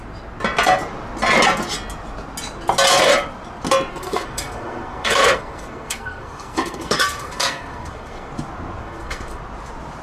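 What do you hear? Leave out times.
Dishes and metal utensils clattering.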